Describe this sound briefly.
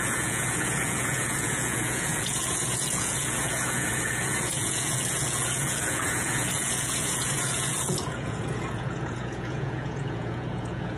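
Bathroom sink tap running while water is splashed onto the face to rinse off soap.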